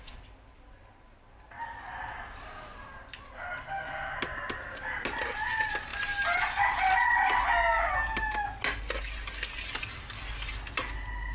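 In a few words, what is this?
rooster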